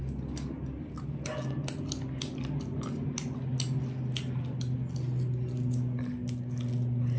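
Close-up clicks and small crackles of fingers picking apart a hard piece of fried chicken, with a bite near the end, over a steady low hum.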